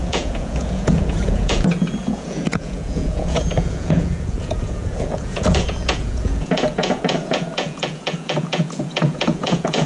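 Utility knife cutting and prying at a glued rubber fin foot pocket: scattered sharp clicks, then a quick run of clicks, about five a second, in the second half.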